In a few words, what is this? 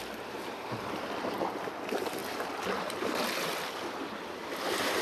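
waves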